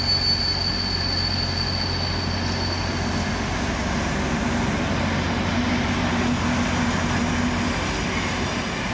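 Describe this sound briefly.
Colas Rail Class 43 HST power car hauling Network Rail test-train coaches past on the through line.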